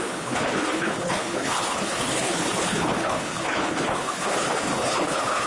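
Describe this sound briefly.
Radio-controlled monster trucks racing on a concrete floor: a steady hissing rush of motors and tyres that starts suddenly at the launch, with crowd chatter under it.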